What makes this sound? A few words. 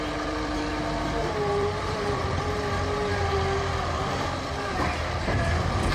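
skid steer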